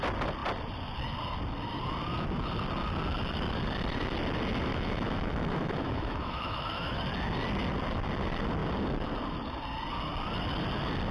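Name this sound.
RC car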